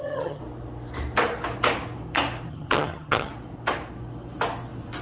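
Air hockey puck clacking against plastic mallets and the table's rails during fast play, about eight sharp, irregular hits, over a steady low hum.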